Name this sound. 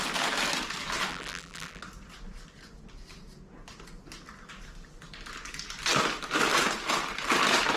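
plastic bag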